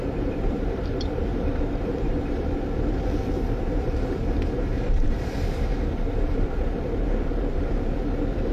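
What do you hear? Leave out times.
A car driving, heard from inside the cabin: a steady low rumble of engine and tyre noise.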